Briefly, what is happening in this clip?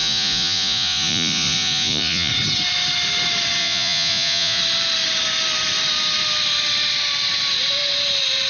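Zip line trolley pulleys running along the cable with a loud, steady rushing hiss and a whine that rises in pitch as the rider picks up speed, holds.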